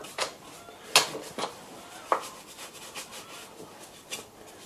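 Paintbrush bristles brushing against the steel chuck of a metal lathe: a few short, quiet brushing strokes at irregular intervals.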